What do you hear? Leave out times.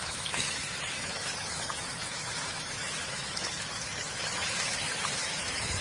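Egg-battered kangkong (water spinach) sizzling in hot oil in a wok, a steady hiss with fine crackling pops.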